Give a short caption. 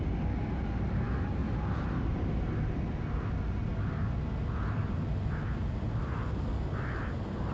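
Rushing airflow rumble from a freefalling jumper's body-mounted camera.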